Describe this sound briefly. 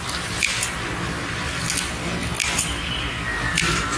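Scissors snipping.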